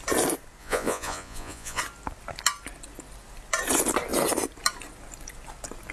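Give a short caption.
Close-miked eating: a person slurping food and broth out of spicy chili-oil soup and chewing.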